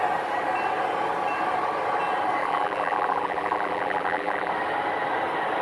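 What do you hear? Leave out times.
O-scale three-rail model diesel freight train rolling past: a steady rumble of wheels on the rails.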